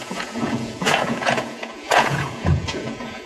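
A wooden match struck on the side of a matchbox: two short, sharp scrapes about a second apart, the second the louder.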